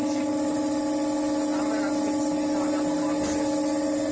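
Electric potter's wheel motor running with a steady, even hum and a high whine, with a faint knock about three and a half seconds in.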